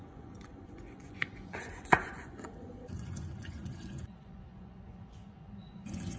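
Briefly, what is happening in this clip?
A kitchen knife slicing a red chili on a wooden chopping board, the blade knocking sharply on the board several times.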